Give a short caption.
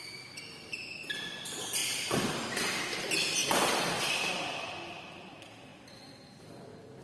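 Badminton rally: rackets smacking the shuttlecock and sneakers squeaking on the court mat, echoing in a large hall.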